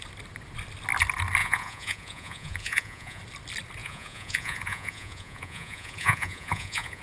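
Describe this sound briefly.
Kayak paddling.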